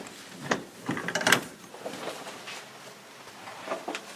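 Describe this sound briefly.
A brass doorknob is turned and a door is opened.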